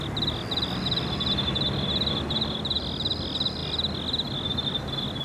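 Crickets chirping in a steady, high-pitched pulsing chorus, with a higher, steadier trill coming and going above it.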